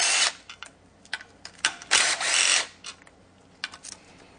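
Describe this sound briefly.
A cordless power tool spinning out the oil pan bolts of a Honda J30A4 V6 block one after another.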